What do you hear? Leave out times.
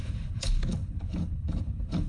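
Scattered small clicks and taps as hands and meter test leads work among the breakers and wiring of an open residential breaker panel, over a steady low hum.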